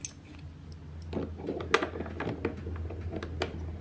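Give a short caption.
Hard plastic parts clicking and knocking together as a plastic piece is fitted inside an RC boat's hull: irregular clicks.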